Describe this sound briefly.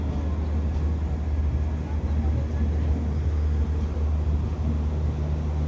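LHB passenger coaches rolling slowly past along a platform with a steady low rumble as the train comes in to stop.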